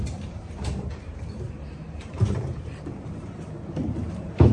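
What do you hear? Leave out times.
Empty plastic jerry cans knocking and being set down on concrete: four short hollow thumps.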